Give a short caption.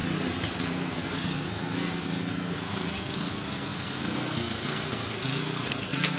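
A small engine running steadily outdoors, its pitch wavering and rising in places, with a few sharp clicks over it.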